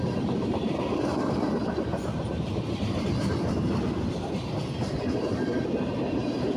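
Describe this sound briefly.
Freight cars of a CSX mixed manifest train rolling past at close range: covered hoppers and tank cars.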